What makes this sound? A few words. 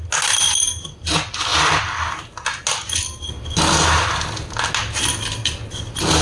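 gravel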